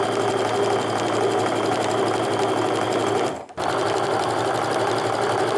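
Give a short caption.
Baby Lock sewing machine stitching a long straight quarter-inch seam joining quilt fabric strips, running at a steady speed.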